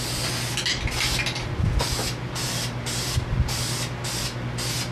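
Aerosol spray paint can spraying paint onto a metal anvil in short bursts of hiss, about two a second, with a couple of light knocks about a second in.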